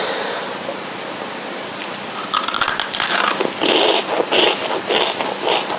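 Calbee Jagabee fried potato sticks being bitten and chewed, crunching crisply. A quiet stretch is followed, about two seconds in, by a sharp crackling bite, then a steady series of crunchy chews about one to two a second.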